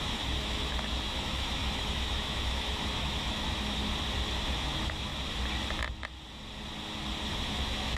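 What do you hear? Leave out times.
Loud, steady rush of air in a vertical indoor-skydiving wind tunnel's flight chamber.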